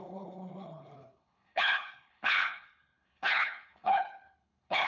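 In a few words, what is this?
dog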